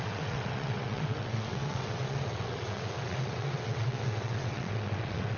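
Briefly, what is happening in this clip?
A pack of dirt-track race cars running flat out around the oval, their engines blending into one steady, loud, low drone.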